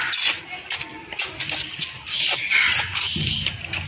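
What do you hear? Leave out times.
A dog nosing and pushing at the bottom of a corrugated metal gate: irregular clicks, scrapes and rustles.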